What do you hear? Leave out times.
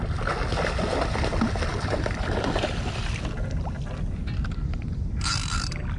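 Wind buffeting an action camera's microphone over water lapping on shoreline rocks, with a spinning reel being cranked to retrieve line.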